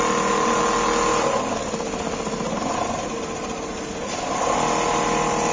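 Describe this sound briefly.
Computerized single-needle quilting machine running while it stitches a comforter: a steady mechanical whir with a constant whine over a hiss.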